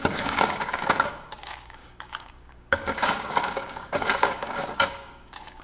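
Ice cubes scooped out of a bowl of ice and tipped into a cocktail shaker, clattering and clinking in several scoopfuls, about one every second or two.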